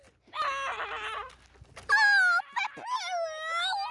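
A boy's high-pitched, wordless vocal cries: three drawn-out wails that bend in pitch, the middle one about two seconds in the loudest.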